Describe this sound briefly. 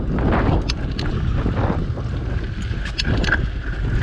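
Wind buffeting the microphone of a mountain bike ride on a dirt trail, with the bike rattling and scattered clicks and knocks as it rolls over bumps.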